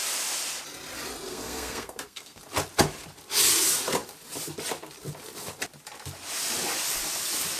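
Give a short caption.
Cardboard delivery box being unpacked by hand: packing tape peeled off, flaps pulled open, and plastic packaging rustling as groceries are lifted out.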